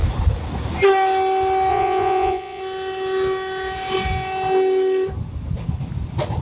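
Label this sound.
train horn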